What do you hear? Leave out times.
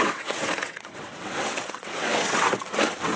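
Loose drainage rocks crunching and clattering as they are pushed around and levelled by hand in the bottom of a plastic-lined chest freezer, in an irregular run of scrapes.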